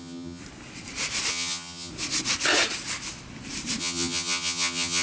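Gloved fingers rubbing soil off a freshly dug East German one-mark coin: runs of quick scratchy strokes, about five a second, with one longer, louder stroke near the middle.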